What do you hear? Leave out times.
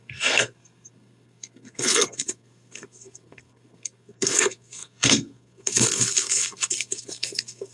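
A sealed box of Leaf Metal Draft trading cards being torn open and handled by hand: irregular tearing and scraping rustles with scattered sharp clicks.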